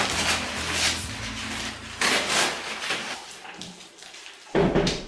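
Paper masking rustling and crinkling as it is pulled off a ceiling light fitting, with a sudden louder crumple near the end.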